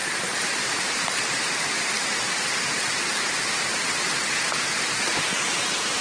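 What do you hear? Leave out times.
Steady rain falling on pavement and grass, an even hiss with single drops ticking sharply now and then.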